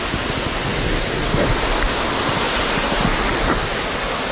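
Steady rushing of a waterfall, with wind buffeting the microphone.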